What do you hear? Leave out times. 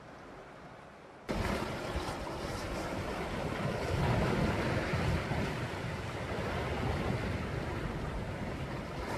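Sea waves surging against the rocks of a beach, a steady rushing wash that swells and ebbs.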